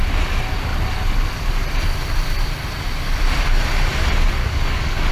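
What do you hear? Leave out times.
Steady low rumble of a vehicle under way, mixed with wind noise.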